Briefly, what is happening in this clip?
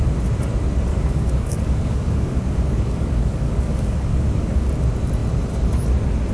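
Steady low rumble of an airliner cabin during the descent to land, from the engines and the air rushing past the fuselage.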